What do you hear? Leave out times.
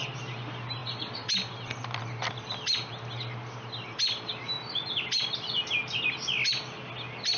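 Songbirds chirping.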